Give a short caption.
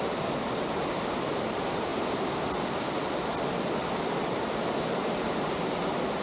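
Steady rush of river water pouring over small rocky cascades.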